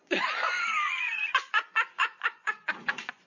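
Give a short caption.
A small boat moving along sea rocks, with a heavy steady low rumble and scattered knocks and splashes.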